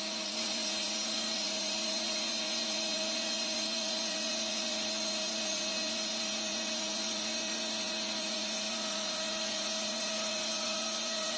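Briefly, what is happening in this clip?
Shapeoko CNC router spindle running at speed with a steady whine while its bit mills a truss rod slot along a wooden guitar neck, cutting wood continuously.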